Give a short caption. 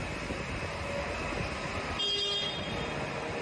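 JCB 3DX Xpert backhoe loader's diesel engine running as the machine drives off.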